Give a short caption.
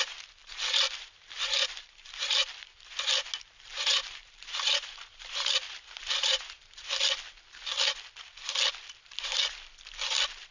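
T-handled hand auger boring into a log.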